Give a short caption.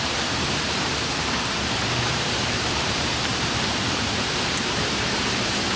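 Steady rain falling on wet pavement: an even hiss with now and then a single drop ticking close by.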